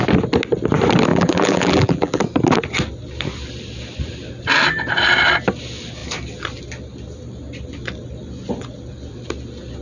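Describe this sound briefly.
Close-up scraping and crackling of someone eating pizza and handling things at the camera.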